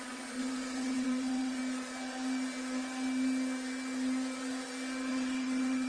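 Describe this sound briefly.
Corded electric palm sander running steadily, its square pad sanding hardboard (masonite) with 150-grit sandpaper: a constant motor hum over the hiss of the paper on the board. The sanding scuffs the glossy face of the hardboard so paint will adhere.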